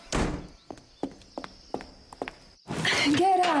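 A door shutting with one heavy thunk, then quick light footsteps on a hard floor, about three steps a second. A voice starts speaking near the end.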